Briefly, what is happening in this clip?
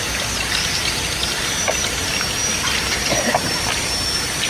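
Rubber boots wading through shallow water in a flooded rice paddy, with a few short, faint splashes, over a quiet background with a thin steady high tone.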